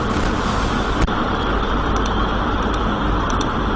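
Steady, loud background noise with no clear pitch, and a single sharp click about a second in.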